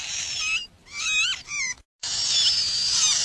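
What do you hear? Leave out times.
Nestling songbirds calling to beg, a dense chorus of high-pitched chirps that slide rapidly up and down.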